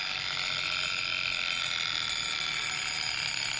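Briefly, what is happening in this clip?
Vintage Angelus Swiss mechanical alarm clock's alarm going off, a loud, rapid, continuous ringing.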